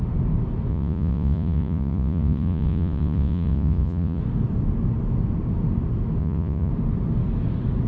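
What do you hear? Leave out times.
Steady low rumble of a car's road and engine noise heard inside the cabin while it cruises along.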